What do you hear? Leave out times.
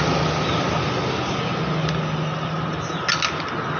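Steady engine-like drone.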